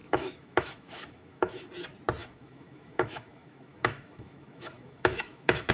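Chalk tapping and scraping on a chalkboard as it is drawn across the board in a string of short, irregular strokes.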